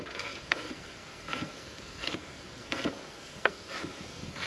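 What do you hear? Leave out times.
Chef's knife cutting sweet potatoes on a wooden cutting board.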